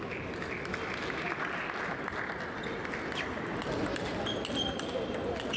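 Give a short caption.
Plastic table tennis ball clicking off bats and table over steady chatter in a large hall.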